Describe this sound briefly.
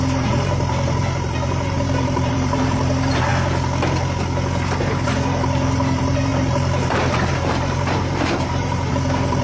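Heavy engine idling steadily.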